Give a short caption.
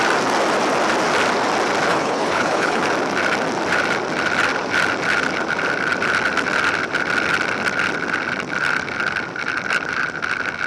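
Wind and rolling noise on a Pitts biplane's strut-mounted camera while the aircraft rolls slowly across grass, fading away. A steady engine tone comes through more clearly as the noise drops.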